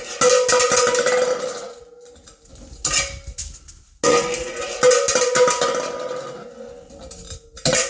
Sound effects > Objects / House appliances
METLImpt-Samsung Galaxy Smartphone, CU Hubcap, Drop, Spin Nicholas Judy TDC
A hubcap dropping and spinning.
Phone-recording, drop, spin, hubcap